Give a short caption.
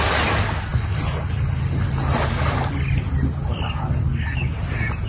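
Small waves washing onto the sand.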